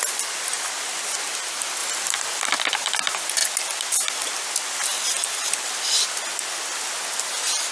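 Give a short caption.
Shallow river water running over a stony bed, a steady rush, with three spells of sharper, louder splashing.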